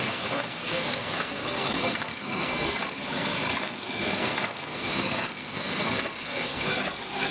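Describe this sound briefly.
Several wire-fed screw heading machines running together, a dense, rapid clatter of metal strokes with a steady high-pitched whine over it.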